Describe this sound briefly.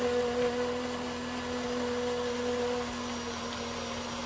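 Electric countertop blender running at a steady speed, blending a thick fried-onion and yogurt mixture.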